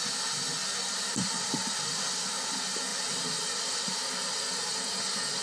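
A thin stream of tap water running from the spout into the sink: a steady hiss. Two short, light knocks come about a second and a half and one and a half seconds in.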